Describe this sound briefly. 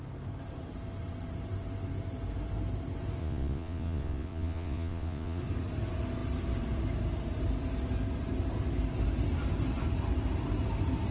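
Interior running noise of the RBDe 4/4 I 222 electric railcar, heard from its door vestibule: a steady low rumble with a faint steady tone, growing steadily louder.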